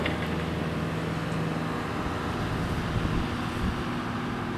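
Airbus A320-family airliner's twin jet engines running as it moves along the runway, a steady noise with a low hum.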